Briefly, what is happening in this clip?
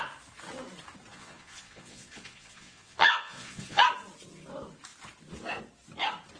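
Golden retriever puppies barking in short, sharp barks, one at a time with gaps between.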